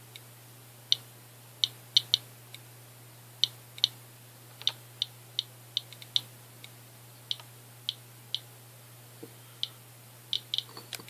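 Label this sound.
Geiger counter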